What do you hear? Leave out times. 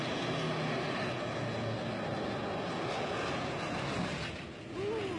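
Military tank's engine and tracks running loudly.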